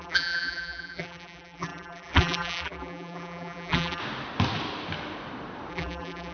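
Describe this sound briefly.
A basketball bouncing on a wooden gym floor, about fifteen sharp, irregular bangs, each echoing in the large hall. A few brief high squeaks, likely from sneakers on the floor, come in between.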